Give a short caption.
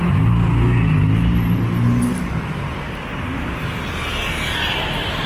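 Passing road traffic.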